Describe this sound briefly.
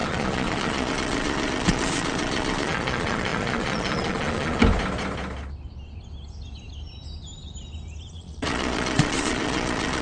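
Small DC hobby motor of a miniature fruit grinder running with a steady buzz as it chops cherries, with scattered light clicks.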